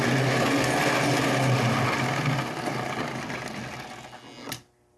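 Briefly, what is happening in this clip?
Lionel 238E 'Torpedo' O-gauge toy locomotive from 1937 running on three-rail track.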